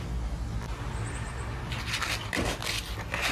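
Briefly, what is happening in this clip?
Handling noises around an old lawn mower.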